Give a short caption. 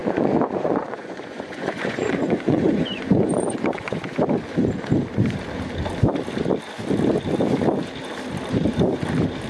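Wind buffeting the microphone while a mountain bike rolls over a dirt and gravel track, with tyre noise and frequent short rattles as it goes over bumps.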